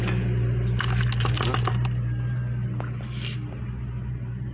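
Live fish flapping in a plastic basin: a quick run of sharp slaps and clicks about half a second in, with a few single taps later, over a steady low hum.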